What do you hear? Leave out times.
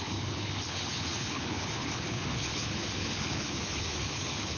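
High-pressure washer jet hissing steadily as it blasts caked mud off a tractor's wheels and engine bay.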